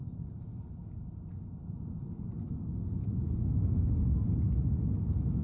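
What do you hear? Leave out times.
Airbus A340's four jet engines spooling up for takeoff, heard inside the cabin.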